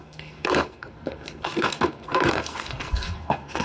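Plastic bottles and tubes of skin and hair products knocking and clattering together as they are rummaged and moved about in a plastic storage bin: a series of short, sharp knocks.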